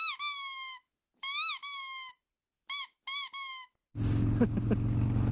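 Squeaky toy noise edited in over silence: about seven squeaks in three quick groups, each group a short rising squeak followed by a longer falling one. About three and a half seconds in, the Harley-Davidson Street Bob's engine and wind noise cut back in.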